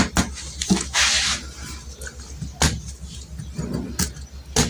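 A silicone spatula pressing down and smoothing soft besan barfi mixture in a metal tin: soft scraping with a few sharp clicks and taps.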